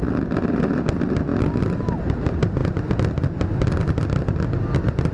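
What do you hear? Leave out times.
Aerial fireworks shells bursting in rapid succession: a dense, continuous run of booms and crackling bangs over a steady low rumble.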